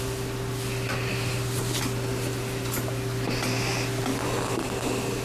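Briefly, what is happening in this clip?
Husky puppies licking and mouthing a hand: scattered small wet clicks and smacks, over a steady low hum.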